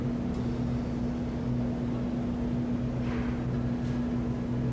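Steady low background hum, with a faint click about half a second in and a soft rustle a little after three seconds.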